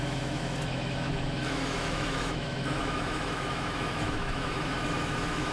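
Compact loader tractor's engine running steadily, heard close up from the operator's seat while the front loader is worked; its note shifts slightly about halfway through.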